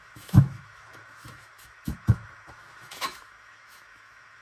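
A deck of oracle cards being handled at a table: a few soft knocks, the loudest about half a second in and two close together around two seconds, and a brief rustle of cards a little past three seconds as one is drawn.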